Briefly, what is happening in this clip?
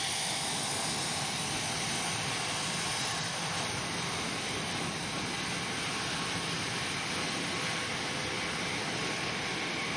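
Bombardier Global business jet's twin rear-mounted turbofans running at taxi power: a steady rush with a whine on top, the whine sliding in pitch as the jet moves past.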